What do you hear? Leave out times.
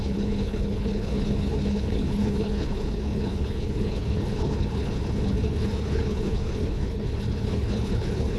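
A railbus's diesel engine running steadily while the railbus travels along the line, heard from a camera on its front.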